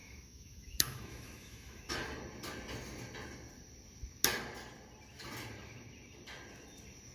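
Steel fencing wire being snipped and worked with pliers-type cutters: a few sharp metallic clicks, the loudest about four seconds in, over steady insect chirping in the background.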